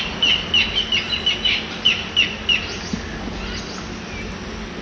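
A bird chirping: a run of short, high chirps, about three a second, that stops about three seconds in, over a faint steady hiss.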